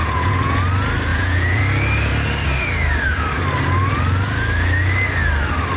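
Yamaha ATV engine running with its Ultramatic CVT belt drive exposed. The engine is revved up and down about three times, and the pitch climbs and falls with each rev as the primary and secondary sheaves spin and shift the belt. This is a test run after a sheave service, and the drive is operating normally apart from a slight rattle from the primary support cage, which is missing some of its bolts.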